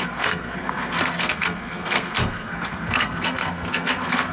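Battery-powered toy fishing game running: the motor hums steadily under a quick, irregular clicking of the turning pond, about three clicks a second.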